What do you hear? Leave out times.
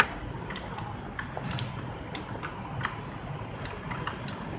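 Keys of a mechanical keyboard being pressed one at a time: faint, irregular clicks.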